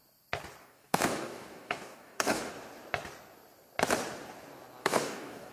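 A 19-shot consumer firework cake firing shot after shot: about eight sharp reports, roughly one every three-quarters of a second, each ringing out briefly before the next.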